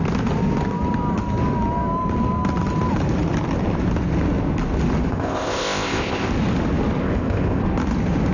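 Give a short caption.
Fireworks display: a dense, continuous barrage of shell bursts, booms and crackling.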